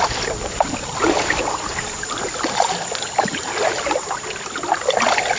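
Canoe being paddled on a river: the paddle dips and pulls through the water, with irregular small splashes, drips and gurgles against the hull.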